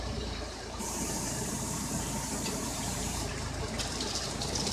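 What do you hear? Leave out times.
Self-loading concrete mixer running, its engine noise mixed with a loud hiss.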